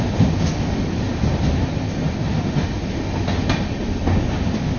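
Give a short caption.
Passenger train running, heard from inside a coach: a loud, steady rumble of wheels on rail with irregular clicks and clattering from the wheels and carriage.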